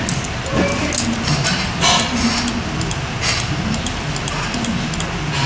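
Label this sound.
clicks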